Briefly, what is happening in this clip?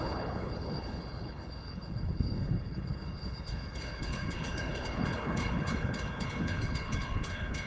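Union Pacific SD59MX diesel locomotives rumbling slowly past with a heavy low drone, wheel noise and a few sharp clanks from the wheels on the rail.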